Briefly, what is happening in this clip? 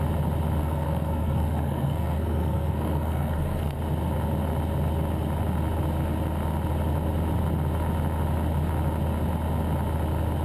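Cessna 172N Skyhawk's four-cylinder Lycoming O-320 engine and propeller in steady cruise flight: a loud, even drone with a strong low hum.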